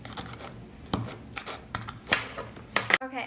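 A metal spoon and hands working sticky clear slime in a plastic bowl: irregular sharp clicks and short scrapes, with a voice coming in near the end.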